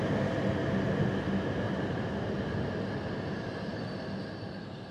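N700 series Shinkansen train rolling slowly past a station platform as it slows to a stop: a steady rumble with faint high tones above it, gradually fading.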